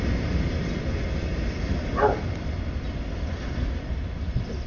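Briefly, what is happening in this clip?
Freight train of covered hopper wagons rolling away on the rails: a steady low rumble that slowly fades as the train departs.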